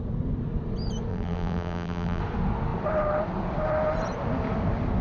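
Toyota LandCruiser 79 Series V8 turbo diesel approaching from a distance along the road, heard as a low, steady rumble of engine and tyres. A few short, higher-pitched calls sound about three and four seconds in.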